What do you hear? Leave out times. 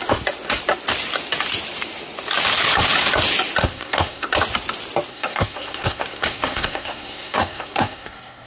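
Insects chirring steadily in a high, even drone.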